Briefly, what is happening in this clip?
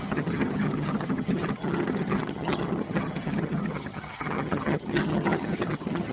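Rushing, splashing river water around a paddled tandem kayak running shallow rapids, with paddle splashes and knocks and wind buffeting the boat-mounted microphone.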